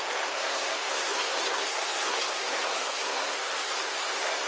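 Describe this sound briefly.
Fast-flowing muddy river: a steady, even rush of running water.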